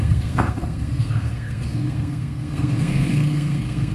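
Steady low motor-vehicle engine rumble, with one sharp click about half a second in.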